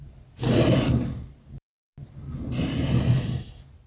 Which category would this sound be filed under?
Sound effects > Objects / House appliances